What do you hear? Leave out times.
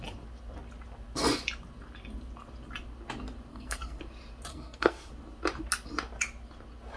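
Close-up chewing of stir-fried pork cartilage.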